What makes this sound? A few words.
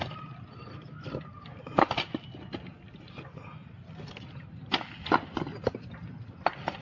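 bricks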